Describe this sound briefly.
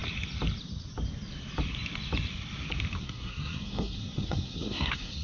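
Light, irregular clicks and knocks in a plastic kayak as a spinning reel is cranked in with a rock bass on the line, over a faint steady hiss.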